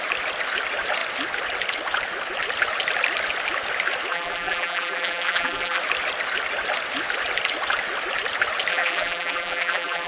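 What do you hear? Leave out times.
Aquarium bubbling: a continuous stream of small bubbles over a steady watery hiss, with no pause or change.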